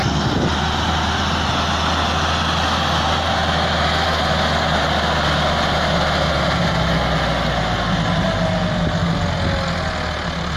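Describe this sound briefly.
Massey Ferguson 375 tractor's diesel engine running hard under load while pulling a loaded tipping trolley.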